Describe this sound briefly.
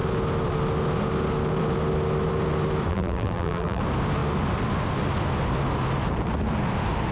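Carburetted Vespa Sprint two-stroke engine with a 68 mm big-bore piston running hard at high revs, a steady loud note under full throttle.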